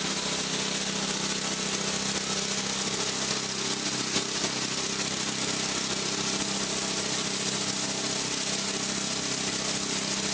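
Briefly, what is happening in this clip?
Small engine driving a high-pressure mist sprayer, running steadily, with a continuous hiss of water atomising from the boom nozzles.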